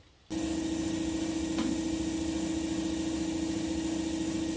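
A motor running steadily: an even mechanical drone with one strong low-pitched hum. It cuts in suddenly about half a second in, and there is a single light click about a second later.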